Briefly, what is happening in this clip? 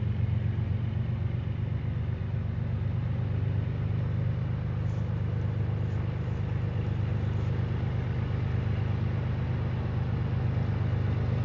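Diesel locomotive engine running with a steady low rumble that grows gradually louder.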